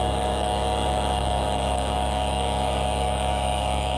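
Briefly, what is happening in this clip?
Small aircraft engine running steadily in flight: a constant drone that holds one pitch throughout.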